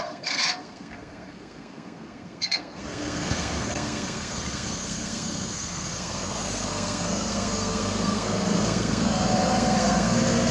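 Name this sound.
mixer truck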